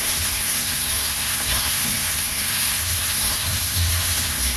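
Kratok (lima) beans sizzling steadily in hot oil in a small granite-coated frypan while a spatula stirs them.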